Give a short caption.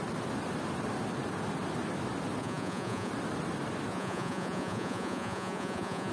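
Floodwater pouring over a concrete dam spillway into a fast river: a steady rushing noise.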